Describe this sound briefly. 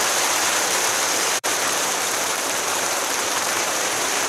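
Strings of firecrackers going off in a dense, continuous crackle, loud and unbroken.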